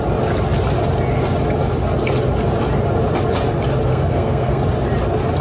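Wet, soapy fabric being rubbed and squeezed by hand in a sink, with a few faint squishes, over a steady low rumble.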